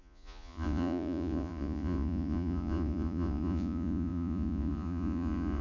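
BMW M2's 3.0-litre turbocharged inline-six starting up about half a second in, flaring loudly for a moment, then settling into an even idle.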